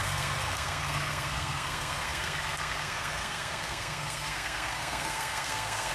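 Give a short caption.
Raw potato sticks coated in spiced besan batter deep-frying in hot oil over a high flame: a steady, even sizzle.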